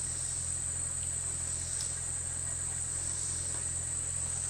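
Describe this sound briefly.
Chorus of insects.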